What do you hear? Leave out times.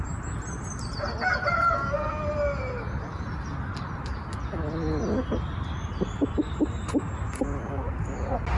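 Brahma chickens.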